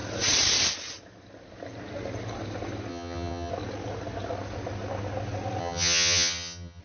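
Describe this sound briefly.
Pureit Copper water purifier dispensing water into a plastic bottle.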